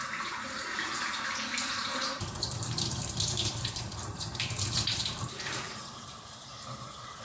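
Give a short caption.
Kitchen tap running into the sink while fruit is washed, the splashing rising and falling as the stream hits the produce.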